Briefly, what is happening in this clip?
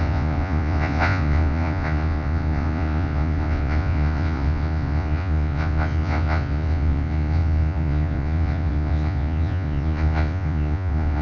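Train running along the track: a steady rumble with scattered clicks of wheels over rail joints.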